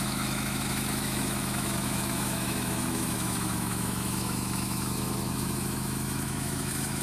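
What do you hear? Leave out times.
Kawasaki engine of a Tracmow XROT80 remote-controlled tracked slope mower running steadily at working speed while its FLEXCUT head cuts tall grass.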